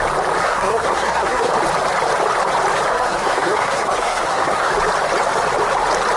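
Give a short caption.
Flowing river water: a steady, even rush with no change in level.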